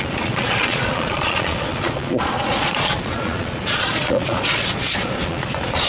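A steady high-pitched insect drone, with faint scattered clicks and rustles as a long telescopic fishing pole is pulled out section by section.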